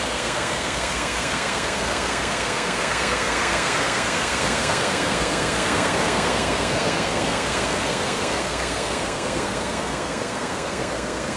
Yilan County, Taiwan - Sound of the waves
Sound of the waves
Zoom H6 MS+ Rode NT4